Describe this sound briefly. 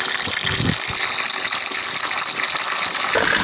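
Thin stream of water from a hydraulic ram pump's delivery pipe trickling steadily into a plastic quart cup, filling it at about half a gallon a minute.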